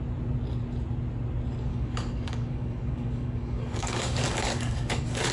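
Cheetos Snowflakes snack bag crinkling as a hand rummages inside it, in a dense crackly run from about three and a half seconds in, after a couple of faint clicks about one and a half seconds in.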